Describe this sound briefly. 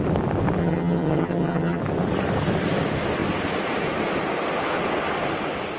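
Surf breaking on a sandy beach, with a strong wind buffeting the microphone.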